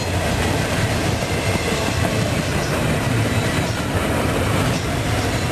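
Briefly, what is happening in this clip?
Double-stack intermodal freight train rolling past, its well cars' wheels running steadily on the rails with a low rumble.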